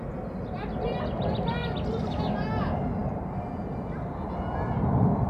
Children's adventure playground, Vltavanů, Praha, Czechia - Children's adventure playground
This playground has some rather high rope walkways leading to steep slides back to the ground, so sitting nearby the sounds of children exploring the possibilities regularly come from above your head. It was a cold and stormy day so not many were here, but they were obviously enjoying it. The right mix of excitement and scariness.